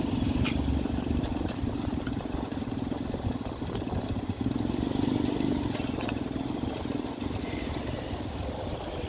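Motorcycle engine running steadily at low speed, heard up close from the pillion seat, over a haze of street noise.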